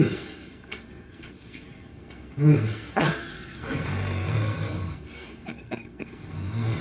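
A man acting out snoring while an anti-snoring chin strap holds his jaw shut. A short falling groan at the start, two sharp snorts about two and a half seconds in, then two long, low, rasping snores.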